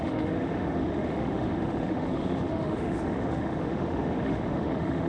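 Steady jet engine and airflow noise inside the cabin of an Airbus A320, heard from a window seat beside the engine as the aircraft climbs out after takeoff.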